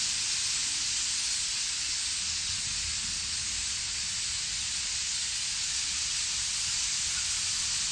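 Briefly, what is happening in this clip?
Massed calls of a huge flock of European starlings, blending into a steady, even high hiss with no single call standing out.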